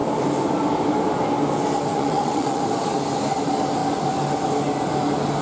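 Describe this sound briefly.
E4 series Max double-decker Shinkansen arriving along the platform and slowing down. It gives a steady low hum under whines that slowly fall in pitch as the train decelerates.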